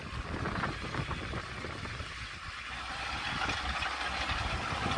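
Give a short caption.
Small crawler bulldozer's diesel engine running under load as it pushes soil, with clattering from the machine.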